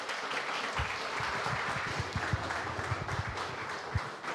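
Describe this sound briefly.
Audience applauding: steady clapping from a small seated crowd.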